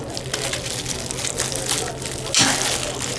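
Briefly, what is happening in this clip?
A hand rummaging through a glass jar of cellophane-wrapped hard candies: wrappers crinkling and rustling throughout.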